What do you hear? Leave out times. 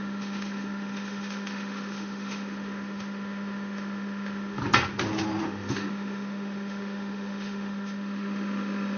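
Germark automatic wraparound labelling machine running.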